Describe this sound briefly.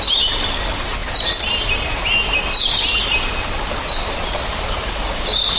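Canaries and finches chirping: many short, high calls scattered and overlapping, over a steady background hiss.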